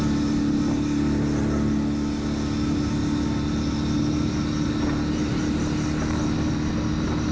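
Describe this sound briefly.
ATV engine running under way at a fairly steady pitch.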